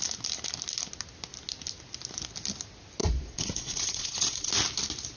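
Thin clear plastic bag crinkling and rustling in irregular crackles as the plastic doll coat hangers inside it are handled and taken out, with a single dull thump about three seconds in.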